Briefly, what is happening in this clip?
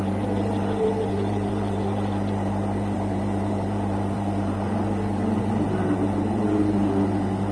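Steady low electrical hum of the reflow soldering equipment heating a circuit board as its solder paste melts. Faint, short pitched tones come and go in the background.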